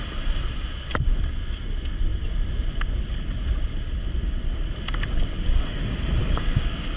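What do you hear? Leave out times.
Ocean surf washing up the beach with wind buffeting the microphone: a steady rushing noise with a strong low rumble. Three sharp clicks stand out along the way.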